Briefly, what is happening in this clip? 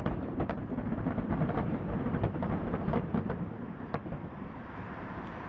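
Distant fireworks display.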